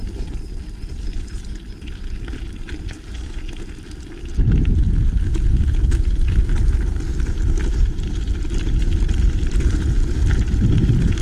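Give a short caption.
Wind rumbling on the microphone and rolling noise from a mountain bike being ridden along a trail.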